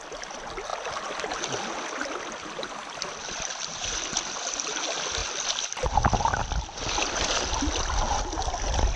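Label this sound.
stream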